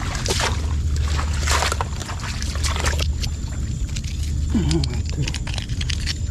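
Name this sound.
water splashing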